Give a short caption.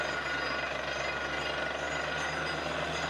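Truck-mounted borewell drilling rig drilling with compressed air, a loud steady mechanical din of engine, compressor and drill as water and slurry are blown up out of the hole.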